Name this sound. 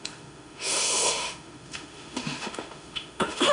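cough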